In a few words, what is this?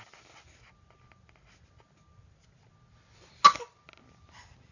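cat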